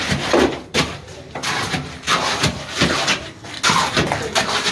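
A wooden stick jabbed repeatedly into wet concrete in wooden stair formwork, an irregular run of strokes about twice a second. The concrete is being rodded by hand to settle it into the form.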